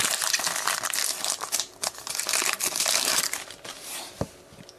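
Foil wrapper of a 2015 Panini Clear Vision football card pack crinkling loudly as it is torn open and the cards are pulled out. It dies down after about three and a half seconds into quiet handling of the cards, with a single click near the end.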